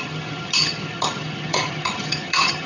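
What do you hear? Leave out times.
A metal spoon tapping and scraping against a tub as crumbled feta is scooped out and knocked onto a baking dish.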